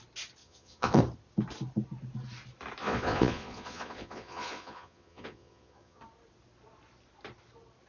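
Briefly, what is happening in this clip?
Table-top handling sounds while preparing an acrylic pour painting.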